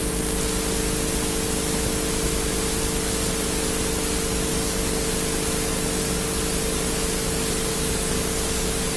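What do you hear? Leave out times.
Steady hiss with a low electrical hum of a few steady tones, unchanging throughout: the background noise of the recording itself, with no other sound.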